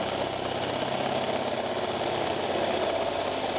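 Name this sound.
electric drill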